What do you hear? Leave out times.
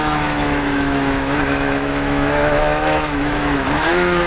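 Bajaj Pulsar RS200's single-cylinder engine engine-braking as the motorcycle slows. Its pitch slides steadily down.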